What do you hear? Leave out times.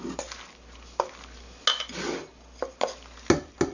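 Wooden spoon scraping and knocking against a stainless steel mixing bowl while seasoned garlic-chive kimchi is spooned into a glass container: a string of irregular clinks and knocks.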